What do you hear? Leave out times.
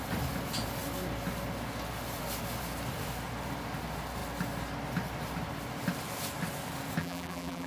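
Mercedes-Benz Citaro O530G articulated bus under way, heard from inside: a steady engine drone with a held hum, and scattered small rattles and clicks.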